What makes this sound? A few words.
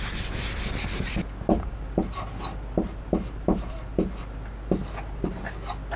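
whiteboard marker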